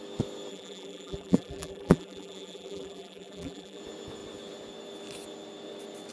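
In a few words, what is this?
washing machine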